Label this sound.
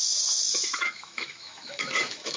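insects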